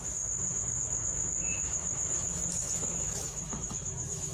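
A cricket trilling steadily in the background, an even, high, finely pulsing tone, with a few faint taps as instant coffee is spooned into a plastic bottle.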